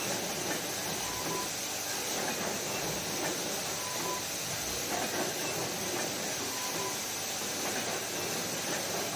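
Automatic adhesive-hook assembly machine running: a steady, dense mechanical clatter and hiss from its parts feeder and air-driven mechanisms.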